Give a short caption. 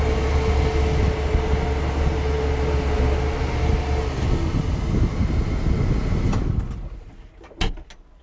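A John Deere 4720 compact tractor's four-cylinder turbocharged diesel runs steadily as the tractor drives across the lot.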